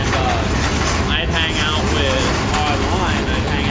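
Freight train covered hoppers rolling past, a steady low rumble of steel wheels on rail, with intermittent high squeaking from the wheels and flanges that rises and falls in pitch.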